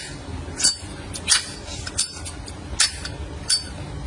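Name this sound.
lighter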